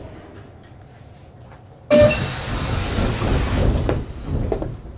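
Sliding doors of a Kintetsu 3220 series passenger car working at a station stop, heard from inside the car. A sudden loud rush of noise starts a little past one and a half seconds in and eases off over the next few seconds, with a few clicks and knocks.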